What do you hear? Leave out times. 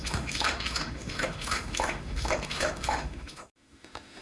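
A dog lapping water from a bowl.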